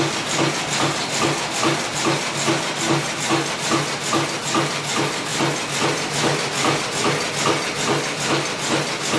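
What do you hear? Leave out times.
1986 Teepack Constanta F4 double-chamber tea bag machine running at production speed.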